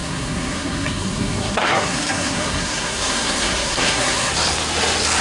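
Junked cars burning in a large fire: crackling and popping over a steady low drone, with one loud sharp pop about one and a half seconds in, the kind of bang of tires bursting in the heat.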